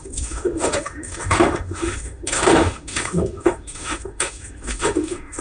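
A hand mixing thick ground toor dal vada batter in a stainless steel bowl, with irregular clinks and knocks against the metal, the loudest about two and a half seconds in.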